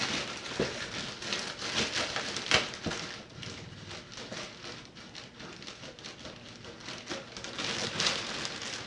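Clear plastic packing bag crinkling and rustling as it is handled. It comes and goes, loudest about two and a half seconds in and again about seven and a half seconds in.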